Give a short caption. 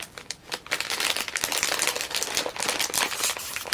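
Plastic snack bag of Tohato Caramel Corn crinkling and crackling as it is handled and opened.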